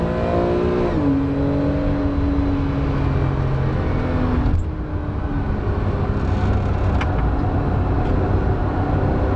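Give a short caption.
Porsche 911's flat-six engine heard from inside the cabin while driven hard on track.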